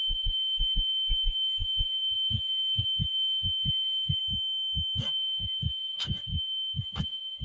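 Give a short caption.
Sound-design heartbeat.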